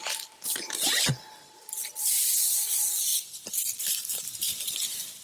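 Loose cut hay crunching and rustling in irregular bursts as it is packed down into a pipe moisture sampler with a plunger and fresh handfuls are grabbed from the swath.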